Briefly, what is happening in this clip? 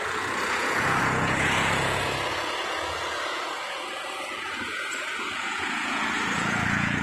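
Road traffic.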